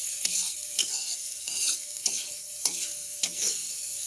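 Metal spatula scraping and turning fried tiwul in a wok, about two strokes a second, over a steady sizzle from the hot pan.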